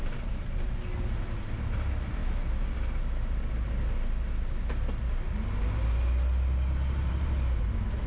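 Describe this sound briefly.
City bus driving on a snowy street: a steady low engine and road rumble, with a fainter whine that rises and falls in pitch as it speeds up and slows.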